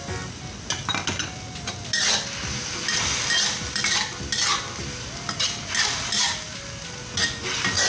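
Metal spatula scraping and stirring in a honeycomb-textured metal wok, in irregular strokes, over food sizzling in a thin sauce.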